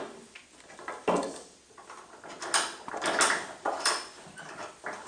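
A wood rasp being pushed along a wooden bow stave, several scraping strokes in a row at an uneven pace, taking excess wood off to rough the bow down to shape before tillering.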